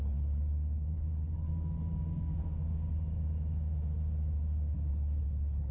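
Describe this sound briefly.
Volvo 242 rally car's engine heard from inside the cabin, running at low revs as the car rolls slowly: a steady low drone.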